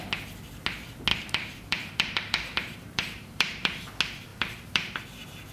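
Chalk writing on a blackboard: a run of sharp, irregular taps, about three a second, as the chalk strikes the board at each stroke, with faint scratching between them.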